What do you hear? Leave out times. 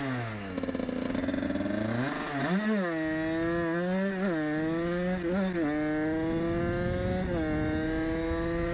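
50cc two-stroke supermoto engine accelerating hard, revving up through the gears: the pitch climbs, drops briefly at each upshift and climbs again several times.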